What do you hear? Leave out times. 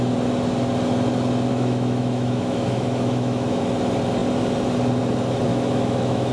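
Cirrus SR22T's turbocharged six-cylinder Continental engine and propeller running at climb power, heard from inside the cabin as a steady drone.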